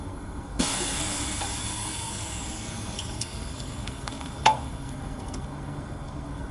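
Accuair air suspension venting air from its valves: a sudden sharp hiss that fades away over about three seconds, then a single sharp click a few seconds later.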